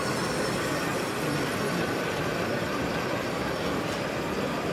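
Radio-controlled model crawler bulldozer driving steadily, its tracks clattering with a faint steady whine from its drive motors.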